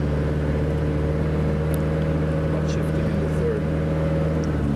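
A vehicle's engine running steadily while driving along a sand track, a low even drone whose note drops slightly about four and a half seconds in.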